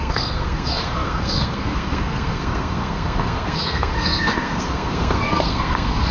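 Small birds chirping in short, repeated calls among the date palms, over a low steady rumble.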